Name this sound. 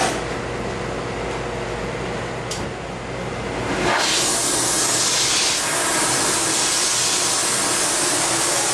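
gas torch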